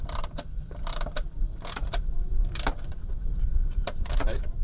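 Hand ratchet wrench clicking in short, irregular runs as it is swung back and forth to tighten a bolt, over a steady low rumble.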